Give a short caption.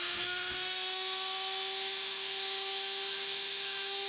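Compressed-air blow gun hissing loudly as its jet drives a fidget spinner up to high speed.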